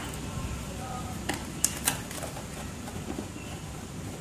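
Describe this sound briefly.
Scattered light clicks and taps of a screwdriver working at the back panel of a white electrical unit.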